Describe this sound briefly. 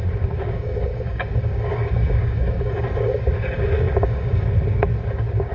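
Wind buffeting the microphone of a camera carried on a paraglider in flight: a steady low rumble, with a few faint clicks.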